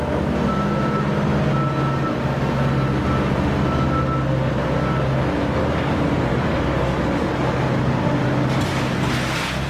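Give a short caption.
Skid-steer loader diesel engine running steadily while it carries and lifts a loaded demolition cart.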